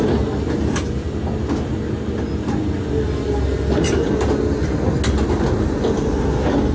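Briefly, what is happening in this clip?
Caterpillar 320D hydraulic excavator working: its diesel engine runs steadily with a steady hum over a low rumble, and a few sharp clanks come from the bucket and boom linkage as the bucket is lifted and swung.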